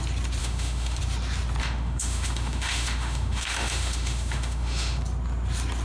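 Coffee-dyed paper pages of a handmade journal being turned and handled by hand: soft paper rustles with a few brief crisp swishes as pages flip over, over a steady low hum.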